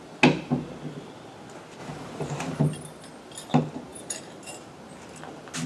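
Irregular knocks and a few light metallic clinks from a camper's rear ramp door being handled and unlatched by hand.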